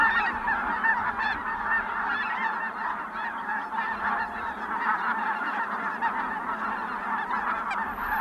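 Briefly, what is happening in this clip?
A large flock of geese, Ross's geese among them, calling all at once in a dense, continuous chorus of overlapping high honks.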